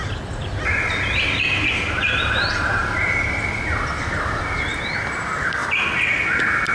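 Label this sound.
bird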